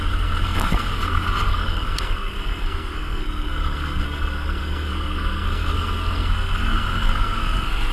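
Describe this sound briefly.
Dual-sport motorcycle engine running under way, its pitch rising and falling several times as the rider works the throttle and gears. A few sharp ticks cut through the engine.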